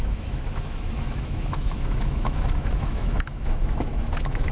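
Car driving slowly: low, steady engine and tyre rumble heard from inside the cabin, with a few sharp clicks about three and a half to four and a half seconds in.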